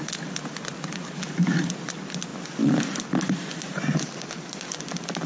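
Small campfire of dry twigs and thin sticks, just lit and catching, crackling with many sharp irregular snaps and pops. A few duller thuds and rustles come from the twigs being handled.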